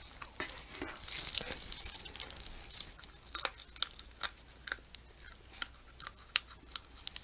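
Close-up eating sounds: a person biting and chewing food, with a run of sharp, short mouth clicks through the second half.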